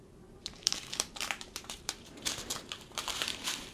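Small clear plastic bags of diamond-painting resin drills crinkling and rustling as they are handled, with irregular small clicks, starting under a second in.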